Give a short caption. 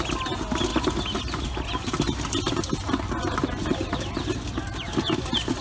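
A group of black and yellow ducklings peeping, many short high calls overlapping in a steady stream.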